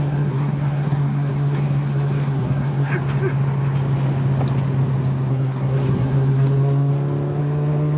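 The engine-swapped BMW E36's engine droning steadily under way. Its note rises a little near the end.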